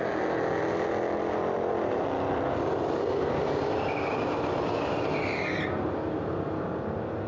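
Supercharged 5.8-litre V8 of a 2013 Shelby GT500 running loud and rough as the car rolls forward, with a brief high squeal that rises and falls about three and a half to five and a half seconds in. The sound eases a little after that.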